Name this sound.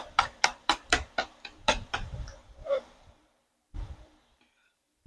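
spoon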